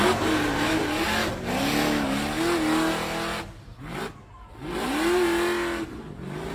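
Classic Chevrolet donk on oversized rims doing a burnout: the engine is revved hard again and again, its note climbing and falling several times, over the noise of spinning, squealing tyres. It drops off briefly twice about halfway through.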